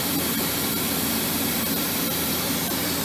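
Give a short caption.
The 1992 LeRoi 185 air compressor's John Deere four-cylinder diesel running steadily while compressed air blows out with a loud hiss.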